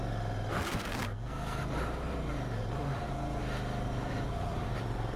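Motorcycle engine running steadily while riding, with a short loud burst of rushing noise about half a second in.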